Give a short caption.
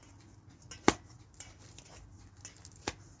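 A fork mashing banana slices in a stainless steel bowl: soft scraping and squashing, with three sharp clinks of the fork on the steel.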